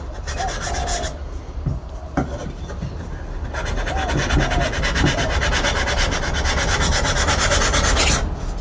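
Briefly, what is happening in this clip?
An 80CrV2 steel scandi-grind knife blade being rubbed back and forth on 600-grit wet/dry sandpaper lubricated with WD-40: a scratchy rasp of quick strokes in long runs, broken by several short pauses.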